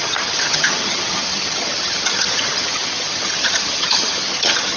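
A handful of faint, sharp plastic clicks and taps at irregular intervals, over a near-silent background. They come from the clipped-together plastic casing of a Honeywell HR92 thermostatic radiator valve controller being handled and prised apart by hand.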